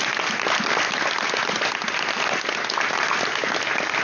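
Spectators clapping steadily, applause for a point scored in a kendo bout.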